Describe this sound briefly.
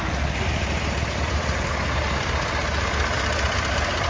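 Tractor engines running as a line of tractors drives past one after another, a steady low engine sound throughout.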